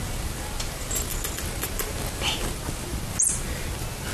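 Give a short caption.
A kitten scrambling and clawing at fabric sofa upholstery: light scratches and ticks.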